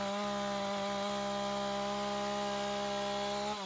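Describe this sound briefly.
Stihl two-stroke chainsaw held at full throttle, cutting through a wooden stump with a steady high engine note.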